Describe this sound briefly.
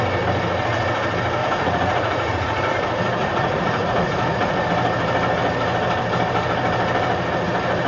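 Embroidery machine stitching steadily, a constant mechanical running with no pauses.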